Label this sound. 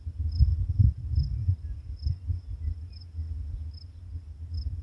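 cricket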